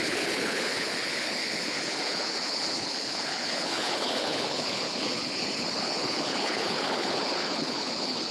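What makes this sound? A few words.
sea waves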